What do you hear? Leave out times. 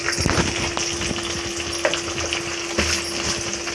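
Ground onion-garlic-tomato masala sizzling in hot oil in a kadai while a metal spatula stirs it, scraping and tapping against the pan.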